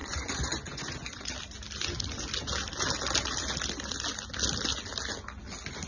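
Continuous rustling made up of many small crackles.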